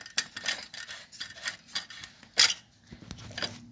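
Handling clicks and scrapes of a compact fluorescent bulb's plastic base being fitted into the holder of a metal work lamp, with light knocks against its metal reflector. There is a sharper single click about two and a half seconds in.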